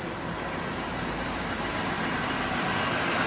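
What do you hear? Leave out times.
City bus driving past on a street, its engine and tyre noise growing steadily louder as it comes close.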